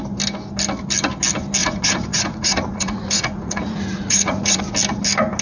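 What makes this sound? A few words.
ratchet wrench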